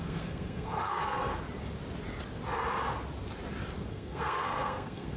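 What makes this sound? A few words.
breathing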